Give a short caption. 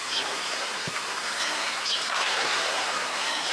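Pool water splashing and sloshing as a polar bear swims and wrestles a floating blue plastic tank.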